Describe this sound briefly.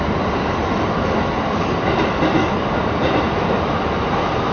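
Running noise inside a Joban Line Rapid commuter train car.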